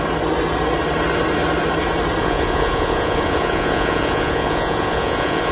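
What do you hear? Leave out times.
Handheld gas torch burning with a steady rushing hiss as its flame heats a copper-to-stainless pipe joint for soft soldering.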